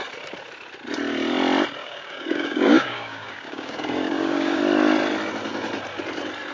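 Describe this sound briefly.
KTM dirt bike engine revving up and down as it is ridden along a rough trail, the pitch rising and falling again and again. Clatter and knocks come from the bike working over rough ground.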